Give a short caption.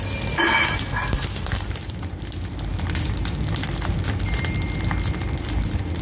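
Open fireplace fire crackling and sizzling steadily as wood logs and a pair of trail running shoes burn, with a few louder pops.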